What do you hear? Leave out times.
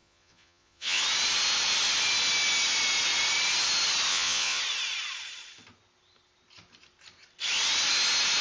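Table saw cutting wood in two runs.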